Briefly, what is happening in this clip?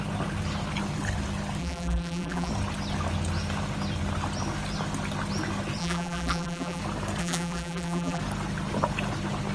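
Steady pouring, trickling water at a fish pond.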